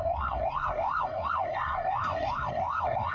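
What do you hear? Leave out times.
An emergency vehicle siren in a fast yelp.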